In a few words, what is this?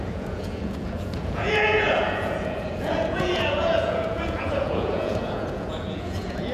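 voices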